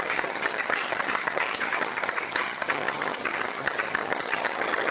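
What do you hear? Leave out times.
Audience applauding steadily: dense, even clapping.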